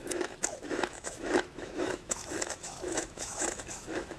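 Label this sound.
ice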